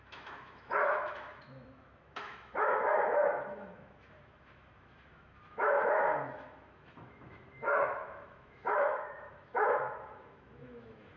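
A dog barking repeatedly, about six loud barks spaced a second or two apart, some of them in quick runs.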